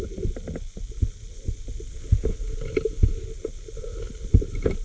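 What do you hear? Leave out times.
Muffled underwater noise picked up by a diver's camera: a continuous low rumble.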